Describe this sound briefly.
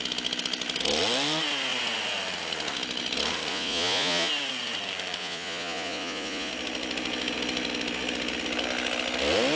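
Stihl two-stroke chainsaw running and cutting into a log, its engine pitch dropping and climbing again and again as it works through the cut.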